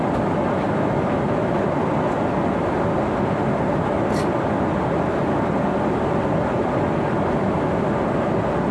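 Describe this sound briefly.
Steady roar of airflow and engines inside the cabin of a Boeing 777-300 airliner in cruise at about 34,000 feet, with a faint steady hum.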